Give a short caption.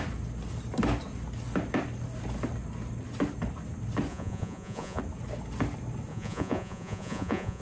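Moist dumpling dough being kneaded by hand in a plastic mixing bowl.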